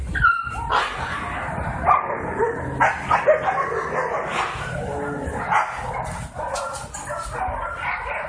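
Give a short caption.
Several dogs barking and yipping in short, irregular calls, with some whimpering.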